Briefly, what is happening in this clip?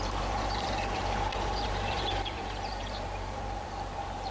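Outdoor ambience: birds chirping over a steady background drone.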